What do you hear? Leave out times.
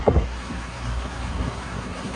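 Busy city road traffic.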